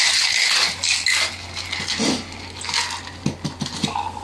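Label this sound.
cocktail shaker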